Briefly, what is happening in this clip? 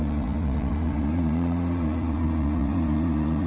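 Engine of a modified UAZ off-roader labouring under heavy load as it ploughs through deep mud.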